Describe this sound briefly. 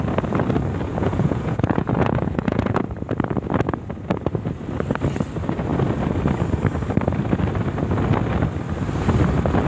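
Wind rushing over the microphone of a moving motorbike, a loud steady rumble with the bike's engine and road noise underneath.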